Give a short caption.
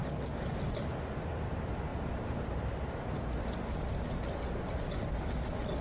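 Industrial computerised lockstitch sewing machine stitching a suit sleeve's armhole seam in two short runs of rapid ticking over its steady motor hum.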